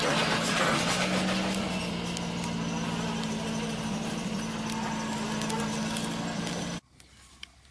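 An engine running steadily, with a few sharp clicks in the first second; it stops abruptly about seven seconds in, leaving a much quieter background.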